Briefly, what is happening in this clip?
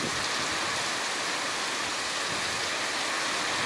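Heavy rain pouring onto a flooded paved street, a loud, steady hiss of water.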